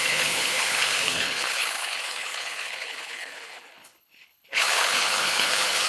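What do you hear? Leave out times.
Bosch corded jigsaw rough-cutting a curve through thick MDF, its motor running steadily with its pitch sagging and recovering a few times.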